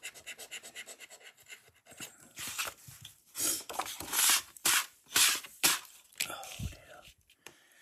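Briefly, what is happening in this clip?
A coin scratching the coating off a paper scratchcard in fast, rapid strokes, in several runs with short pauses between them.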